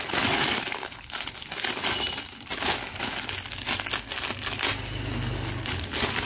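Clear plastic packaging bag crinkling and rustling as hands open it, in irregular crackles, with one sharp snap about four and a half seconds in.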